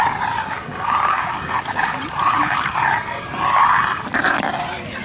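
Water poured into a small steel bowl of lemon juice, to dilute the juice one-to-one with water.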